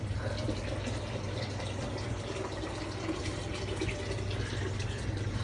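A coffee scoop scraping in a box of powdered laundry detergent and the powder tipped onto wet sheets in a portable washer's tub, with scattered small clicks over a steady low hum.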